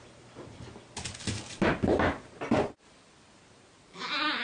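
Baby goat bleating: a cluster of loud cries starting about a second in, then after a short silence one brief, wavering bleat near the end.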